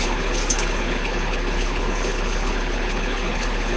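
Steady low background hum with a couple of faint light clicks from the metal engine parts being handled.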